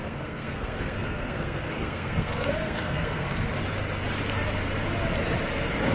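Steady hum of distant road traffic, with a few faint clicks near the middle.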